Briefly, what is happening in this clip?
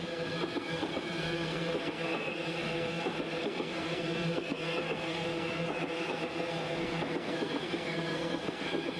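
Class 66 diesel freight train passing close by: the locomotive's engine running and a long rake of box wagons rolling over the rails, with rhythmic wheel clatter and steady tones.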